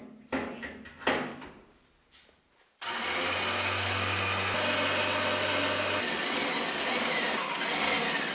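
Steel ramp plate of a homemade scissor-lift motorcycle table clanking a few times as it is set down, then a steady machine noise with a low hum for about six seconds while the lift table lowers, fading away near the end.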